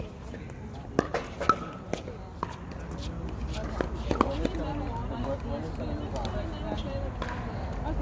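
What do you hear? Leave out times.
Pickleball paddles striking the hard plastic ball, with ball bounces on the court: sharp pops at irregular intervals from several courts at once, over the voices of players and onlookers.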